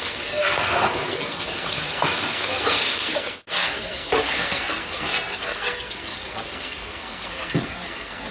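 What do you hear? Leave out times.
Fish deep-frying in hot oil in a cauldron: steady bubbling and sizzling.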